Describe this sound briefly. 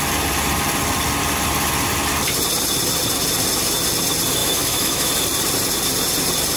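Minneapolis Moline 1200 corn sheller running with the John Deere tractor beside it, a steady loud mechanical din of engine and machinery.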